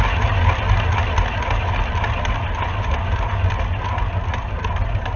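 Hand-spun wooden lazy Susan turntable whirling fast under a paint-covered canvas: a steady rumble from its bearing with a rattling hiss over it. It fades slightly, then stops near the end as a hand halts it.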